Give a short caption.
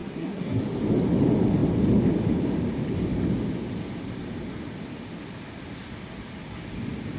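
Thunder rumbling over steady rain.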